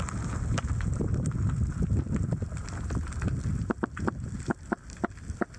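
Underwater sound in a rocky sea cave: a low rumble of moving water with a steady fine crackle, and a quick run of about eight sharp clicks in the last two seconds as the rumble eases.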